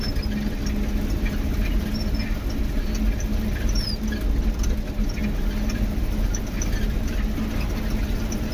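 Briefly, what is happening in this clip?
Moving road vehicle heard from inside: a steady engine hum over a heavy low rumble of tyres on the road, with a few sharp clicks and rattles and a brief squeak.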